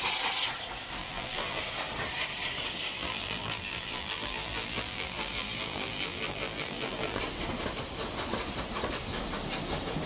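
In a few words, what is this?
steam train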